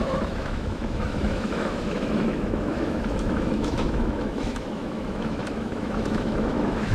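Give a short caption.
Mountain bike tyres rolling fast over a gravel forest trail, with wind buffeting the microphone and frequent knocks and rattles from the bike over bumps.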